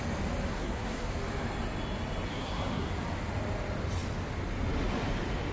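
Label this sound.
background noise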